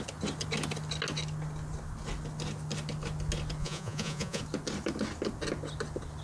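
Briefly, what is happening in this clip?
Small clicks and taps of a screwdriver and plastic intake parts as an air-intake hose clamp is worked and tightened.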